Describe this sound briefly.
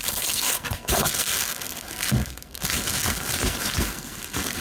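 A cardboard box being opened by hand and a plastic-wrapped product slid out of it: irregular crinkling of plastic wrap and rubbing and tearing of cardboard, with a few sharp knocks.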